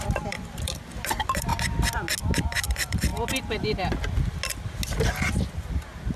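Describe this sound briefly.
Wooden pestle and plastic spoon working shredded green papaya in a clay mortar, making som tam: a quick, uneven run of knocks and clacks through most of the clip, over a low rumble.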